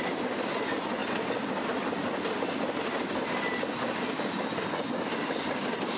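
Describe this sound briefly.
Double-stack intermodal freight cars and trailer-carrying flat cars rolling past: a steady rumble and clatter of steel wheels on the rails, with no break in the sound.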